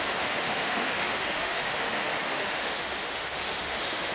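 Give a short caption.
Steady rush of flowing river water, with a few faint high chirps.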